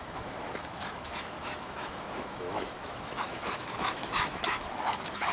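A St Bernard and an Airedale terrier playing rough together over a ball: short scuffling sounds and small dog noises, getting busier in the second half.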